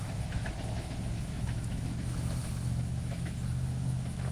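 An engine idling steadily: a low, even hum with no change in pitch.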